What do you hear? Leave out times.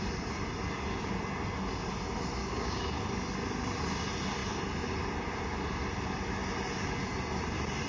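Landed air ambulance helicopter's turbines running steadily over highway traffic noise.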